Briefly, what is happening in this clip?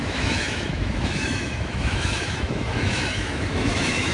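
Double-stack container train rolling past at speed: a steady rumble.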